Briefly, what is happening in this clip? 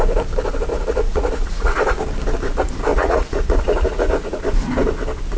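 Fountain pen's medium nib writing on lined notebook paper in quick cursive, a soft scratching in runs of strokes with short breaks between words.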